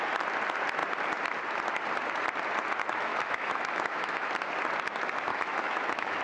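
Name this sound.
applause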